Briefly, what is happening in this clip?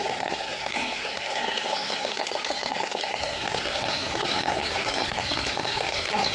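Rain falling steadily on a pond's surface, a dense even patter of drops.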